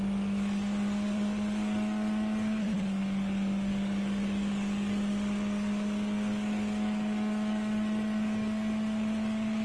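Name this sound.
race car engine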